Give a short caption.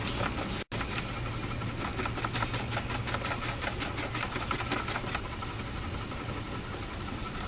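Hand wet-sanding a car's clear coat with sandpaper on a small block, in quick back-and-forth strokes that make a steady rhythmic scratching. The sanding is levelling a run (sag) in the clear coat down flush with the surrounding finish.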